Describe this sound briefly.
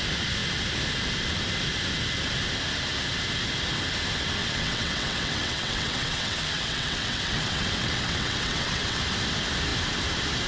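A 3-inch cinewhoop FPV drone's brushless motors and ducted propellers, recorded by the onboard camera: a steady high whine over a rushing hiss that holds level throughout.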